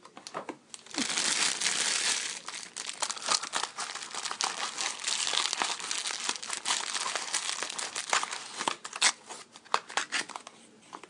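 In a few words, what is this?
plastic bag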